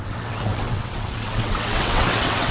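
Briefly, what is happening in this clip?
Small ocean waves washing onto the beach with wind on the microphone.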